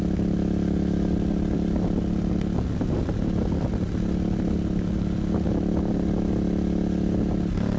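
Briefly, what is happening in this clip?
Royal Enfield Interceptor 650's parallel-twin engine running at a steady cruising speed, its note holding an even pitch.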